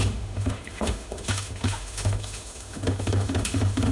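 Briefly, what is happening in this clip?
Water and glass noodles poured from a glass bowl into a metal colander in a stainless-steel sink, splashing and draining, with repeated knocks of the bowl and colander.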